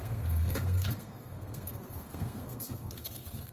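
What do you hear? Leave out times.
Handling noise from a large flat-panel TV and its cable on a workbench.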